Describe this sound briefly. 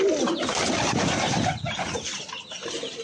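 Fantail pigeons cooing.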